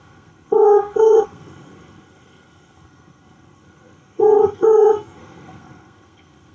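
Cat meowing in two quick pairs of short calls, about a second in and again about four and a half seconds in.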